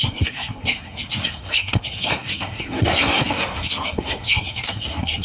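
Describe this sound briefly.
Cassava leaves and stems being handled and stripped by hand.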